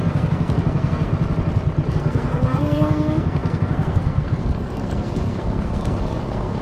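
Engine of a small motorized wooden boat running under way with a rapid, even pulse. A little past halfway the pulse smooths out and the sound drops slightly.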